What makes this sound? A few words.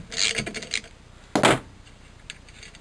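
ratchet spanner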